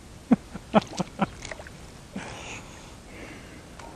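Handling noise of light fishing tackle as a small redfin perch is landed from a kayak: five or six sharp, faint clicks and knocks in quick, irregular succession in the first two seconds, then a short soft hiss.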